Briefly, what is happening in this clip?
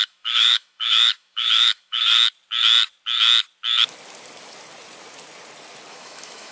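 A tree frog calling.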